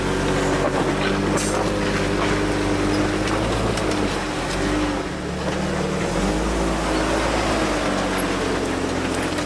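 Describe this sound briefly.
Jeep engine running at low revs while rock crawling, its pitch rising and falling as the throttle is worked over the rocks, with a few short sharp knocks.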